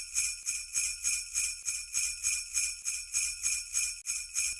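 Sleigh bells shaken in a steady rhythm, about three shakes a second, a bright jingling.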